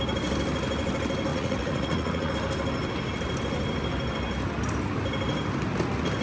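City street traffic noise: a steady rumble of vehicles, with a thin high steady tone above it that breaks off and returns a few times near the end.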